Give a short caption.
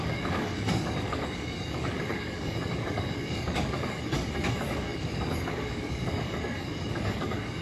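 Coal hopper wagons of a freight train rolling steadily past at close range: a continuous rumble of steel wheels on rail, broken by irregular clicks and clacks.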